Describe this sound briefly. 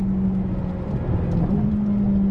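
McLaren 570S twin-turbo V8 with AWE performance catalysts and exhaust, heard from inside the cabin.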